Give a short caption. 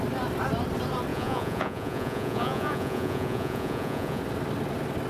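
A wooden motor boat's engine running steadily while under way.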